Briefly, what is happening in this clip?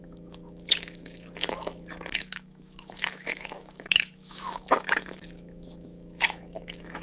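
Close-miked eating sounds of meatballs in tomato sauce and spaghetti being bitten and chewed, with frequent short, irregular mouth clicks.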